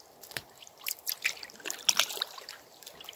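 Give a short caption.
Canoe paddling on calm water.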